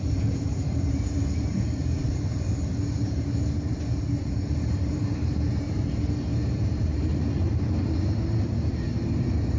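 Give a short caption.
Steady low rumble of distant road traffic from the elevated highway far below, with a faint steady hum over it.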